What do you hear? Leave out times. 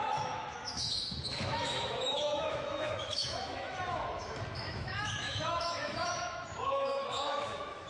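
A basketball dribbling and bouncing on a hardwood gym floor during a game, the strikes ringing in a large hall. Players and spectators call out throughout.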